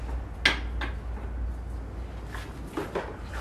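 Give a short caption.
Handling noise at a wooden worktable: scattered light knocks and clicks of bowls and utensils being moved and set down, over a steady low hum.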